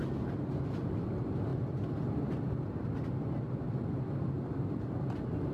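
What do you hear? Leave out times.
Steady cabin noise inside an Airbus A330-300 in flight: the even rush of airflow and engines, heaviest in the low range.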